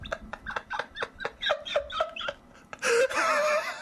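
A person laughing hard in rapid short bursts, rising in pitch and breaking into a loud, high-pitched burst about three seconds in.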